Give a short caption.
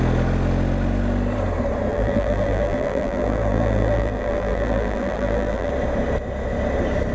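Motorcycle engine, the boxer twin of a BMW R 1250 GSA, running on the move.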